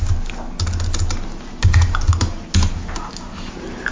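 Typing on a computer keyboard: a run of keystrokes, with two louder key strikes about two seconds in and just before three seconds in.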